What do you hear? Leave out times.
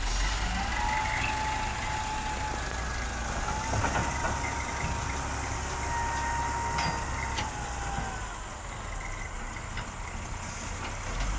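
Diesel engines of a tipping dump truck and a wheel loader running, swelling louder several times.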